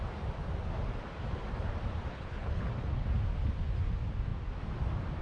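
Loud, steady rushing noise with wind buffeting the microphone, in an uneven low rumble; it cuts off abruptly at the end.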